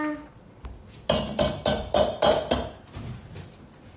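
A wire whisk tapped six times against the rim of a mixing bowl, sharp ringing clicks in quick succession starting about a second in, knocking off the flour mix.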